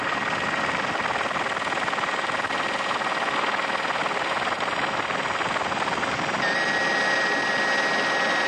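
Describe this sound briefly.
Helicopter engine and rotor noise.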